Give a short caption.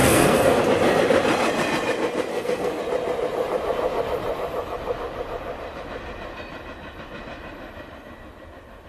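Double-stack intermodal freight train's well cars rolling past, steel wheels rumbling and clattering on the rails, with a couple of brief high wheel squeals.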